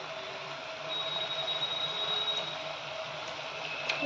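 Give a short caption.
Mutton frying in an aluminium pressure cooker.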